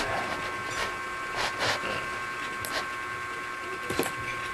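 A computer mouse clicking a few times at irregular intervals over a steady faint electrical hum with a thin high whine.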